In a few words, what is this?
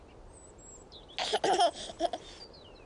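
baby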